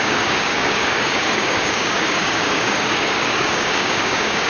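Fast-flowing river rapids rushing steadily, an even, unbroken sound of churning whitewater.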